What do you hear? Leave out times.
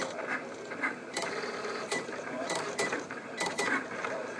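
Cricut Explore Air 2 cutting machine drawing with a fine-point pen: its motors whir as the carriage and mat shuttle back and forth, with frequent sharp clicks at uneven spacing.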